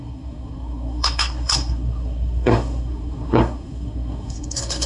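Spoon clinking against glass as thick hand scrub is spooned into a small swing-top glass jar: three light clinks about a second in, then two louder knocks near the middle, and a quick run of light clicks near the end.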